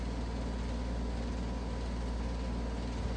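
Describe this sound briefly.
Steady low background hum with a faint steady high tone, unchanging throughout; no distinct handling noises stand out.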